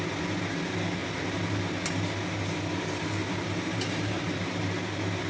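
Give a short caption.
A steady low machine hum.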